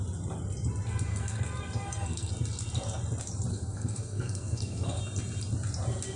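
Garlic cloves sizzling and crackling in hot oil in a small tempering pan: the garlic frying for a tadka.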